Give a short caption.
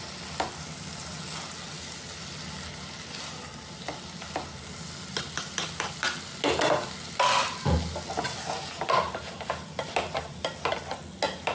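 Spaghetti, chicken and vegetables sizzling faintly in a non-stick pan, with a few single knocks.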